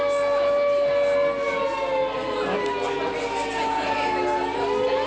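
Air-raid siren wailing, a sustained tone whose pitch sags in the middle and climbs back near the end, with people talking underneath.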